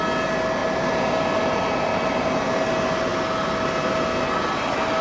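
Eurocopter helicopter in flight, heard from inside the cabin: steady engine and rotor noise with a constant whine on top.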